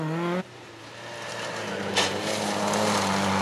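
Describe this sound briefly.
Historic rally cars driven flat out on a gravel stage, one short pass after another. Each engine revs high, its pitch falls away at the gear changes and climbs again, and the sound cuts off abruptly between clips several times.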